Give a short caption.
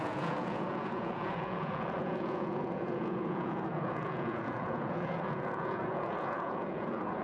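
Douglas A-4 Skyhawk jet's turbojet engine on a flying pass.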